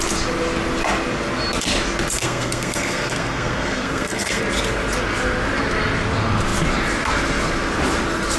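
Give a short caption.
Trading cards and packs being handled at a desk: a few scattered light clicks and taps over a faint steady hum.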